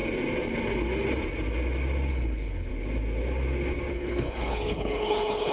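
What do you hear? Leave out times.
Steady engine and road noise heard inside a vehicle's cab.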